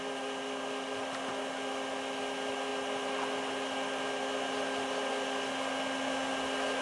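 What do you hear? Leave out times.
Shop vac used for bee removal, running steadily, with a whistling tone over it that drops in pitch in a few small steps.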